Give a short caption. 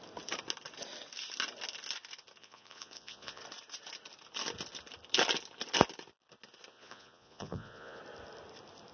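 Crinkling and tearing of a plastic trading-card pack wrapper being ripped open by hand.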